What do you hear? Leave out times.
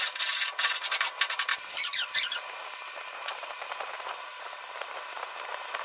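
A wooden box rubbed back and forth on a sheet of sandpaper laid flat, giving an uneven, scratchy rasp.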